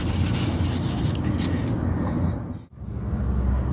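Green dish-scouring pad scrubbing a chrome-plated BMX handlebar with soap, rubbing off the last specks of chemically stripped paint. The scrubbing fades and cuts off abruptly about three seconds in, leaving a faint steady background.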